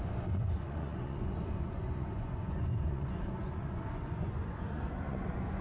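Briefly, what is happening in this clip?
Car cruising at highway speed, heard from inside the cabin: a steady low road and engine rumble, with a few louder low thumps.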